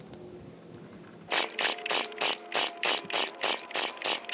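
Toro mower's Suzuki GTS two-stroke engine catching about one and a half seconds in and running rough, firing in slow, even pops about four or five a second.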